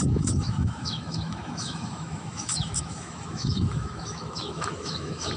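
Small birds chirping in short, high, falling notes scattered throughout. A few crunches and scuffs of shoes on gravel come near the start and again around two and a half and three and a half seconds in.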